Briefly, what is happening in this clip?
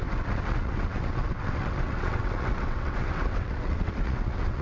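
Motorcycle riding at road speed: steady rush of wind and road noise over the bike-mounted microphone, heavy at the low end.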